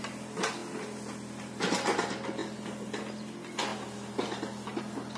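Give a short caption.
Mini excavator's diesel engine running with a steady low hum, with irregular clattering, knocking and scraping throughout.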